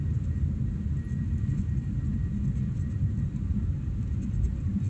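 Steady low rumble inside an airliner's cabin as the jet taxis and turns onto the runway just before its takeoff roll, with a faint steady high whine above it.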